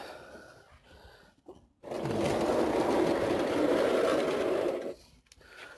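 Aerosol can of brake cleaner spraying in one steady burst of about three seconds, starting suddenly about two seconds in and cutting off suddenly.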